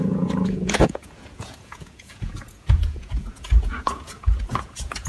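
A dog growling in a low, rough, sustained rumble for about a second, then scuffling and soft thumps while it is handled.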